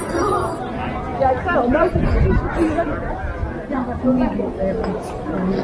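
People talking and chattering, several voices overlapping, with no single voice clear.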